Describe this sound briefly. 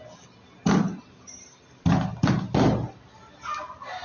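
Kitchen knife chopping ginger and red onion on a plastic cutting board: well over a dozen sharp chops in uneven clusters.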